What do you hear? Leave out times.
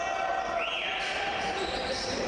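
Live game sound of basketball on a hardwood court in a large, echoing sports hall: the ball bouncing, with voices of players and the crowd. The sound changes abruptly a few times as the footage cuts between games.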